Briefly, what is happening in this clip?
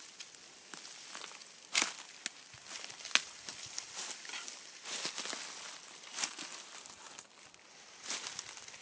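Dry leaf litter rustling and crackling in irregular bursts as a Northern Pacific rattlesnake crawls through it and the person filming follows on foot.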